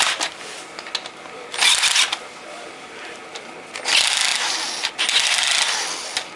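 Cordless screwdriver set to 10 N·m driving the oil pump's mounting bolts in several short bursts, its torque clutch ratcheting with a rapid clicking as each bolt reaches the set torque.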